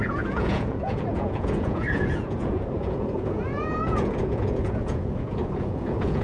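Side-friction wooden coaster car rolling along its track with a steady rumble and rattle. About three and a half seconds in, a rider's brief high-pitched voice rises and falls over it.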